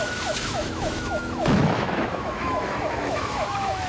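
Police siren wailing, its pitch rising over about a second and then falling slowly, overlaid with a second, faster tone that drops in pitch about four times a second. A heavy thump cuts in about one and a half seconds in.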